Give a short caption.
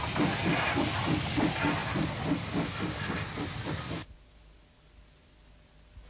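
Small steam railway engine puffing along with a quick, even chuff over a steady hiss of steam.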